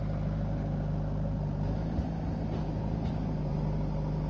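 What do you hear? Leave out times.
JCB backhoe loader's diesel engine running steadily close by: a deep, even drone with a few faint knocks.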